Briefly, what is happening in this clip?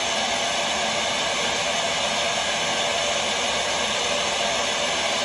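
Waterfall cascading over tiered pools: a steady, even rush of falling water.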